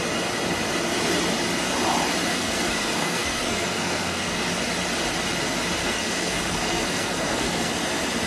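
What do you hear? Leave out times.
Steady jet engine noise, an even rushing sound that holds level with no change.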